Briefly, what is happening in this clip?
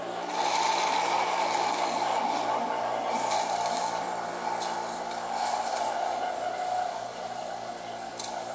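Hermetic refrigerator compressor running with a steady hum and whir as it sucks fresh oil up a clear tube into its suction line.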